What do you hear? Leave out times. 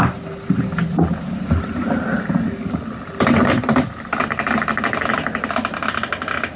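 Lego plastic parts clicking and rattling as a fidget spinner spins against the base of a pyramid stacked from Lego Technic beams, with several runs of fast, even rattling.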